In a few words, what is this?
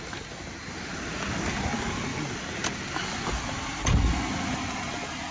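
car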